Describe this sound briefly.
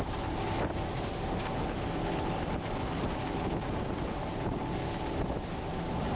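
Twin Mercury V10 350 Verado outboards running steadily at speed, a constant engine drone under wind buffeting the microphone and water rushing past the hull.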